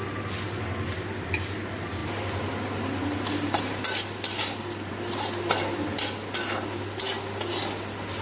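Spoons and utensils scraping and clinking against metal plates in irregular light clicks, over a steady low hum.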